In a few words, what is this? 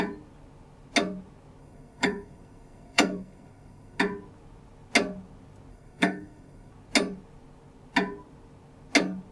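ticking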